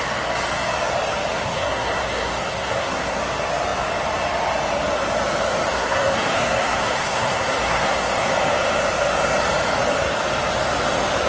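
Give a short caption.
Handheld hair dryer blowing steadily while drying a small dog's wet fur.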